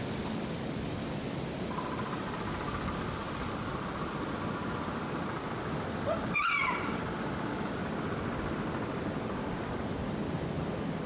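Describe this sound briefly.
A few short, pitched animal calls over a steady outdoor hiss.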